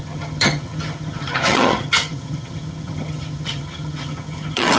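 A few clunks and clicks as the Craftsman two-speed bandsaw is adjusted by hand. Near the end the bandsaw's motor switches on abruptly and runs steadily.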